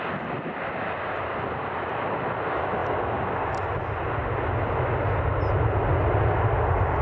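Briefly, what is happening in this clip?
Ryanair Boeing 737's jet engines on the landing roll.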